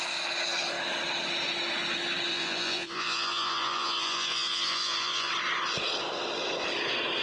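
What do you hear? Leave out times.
A can of expanding foam sealant hissing steadily as it sprays through its straw applicator, filling a rat entry hole.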